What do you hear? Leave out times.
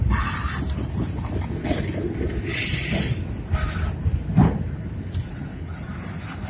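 Freight cars of a long manifest train rolling past on a curve: a steady rumble of steel wheels on rail.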